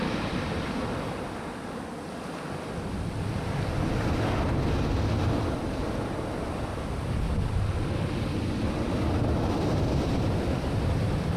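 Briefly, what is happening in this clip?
Sea waves breaking and washing up over a shingle beach.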